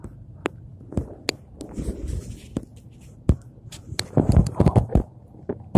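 Footsteps and handling noise: scattered sharp clicks and taps, turning into a busier run of soft thumps and rustling about two-thirds of the way through.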